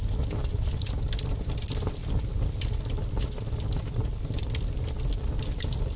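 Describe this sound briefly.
Hearth fire crackling, with irregular small pops and snaps over a steady low rumble.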